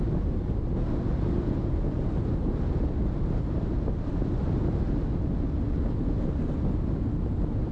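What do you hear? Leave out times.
Steady wind buffeting the microphone, with water rushing along the hull of an Albin Vega sailboat under sail, now and then swelling briefly.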